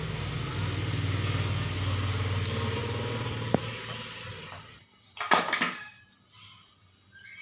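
A low, steady engine hum that fades away about four and a half seconds in. Then a steel spoon clatters against a steel mixing bowl, loudest a little before five and a half seconds in, with a smaller clink near the end.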